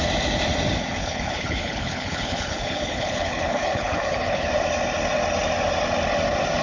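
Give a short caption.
Massey Ferguson 385 tractor's four-cylinder diesel engine running steadily under load as it powers a wheat thresher.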